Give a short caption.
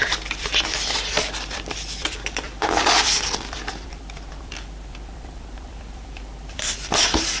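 Album packaging being handled by hand: paper or plastic crinkling and tearing in several irregular bursts.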